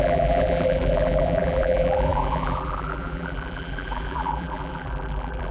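An emergency-vehicle siren sounds over the low rumble of street traffic. It holds steady tones at first, then sweeps up in pitch about one and a half seconds in, and the whole sound slowly fades.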